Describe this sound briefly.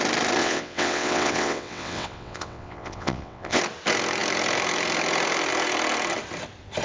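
Cordless power driver with a 10 mm socket running in a series of bursts, unscrewing the bolts that hold the upper bumper fascia to the radiator core support.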